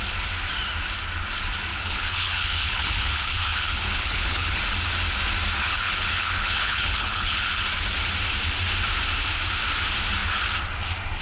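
Wind rushing over a GoPro HERO4 action camera's microphone in paraglider flight: a steady low rumble under a hiss that swells twice, about six seconds in and again near the end.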